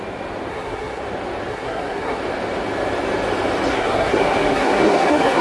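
An EF class electric locomotive and its train approaching at speed, the rumble of wheels on rail growing steadily louder, with a thin steady whine above it. The sound echoes under the platform roof.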